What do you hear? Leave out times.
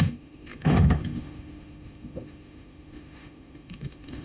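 Small clicks, taps and scrapes of metal tweezer tips and a fingertip working a new silver-oxide button-cell battery into a quartz watch movement.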